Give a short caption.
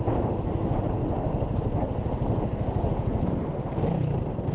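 Motorcycle engine running under way, its pitch rising and falling several times as the rider accelerates and shifts gears, over steady wind rush on the microphone.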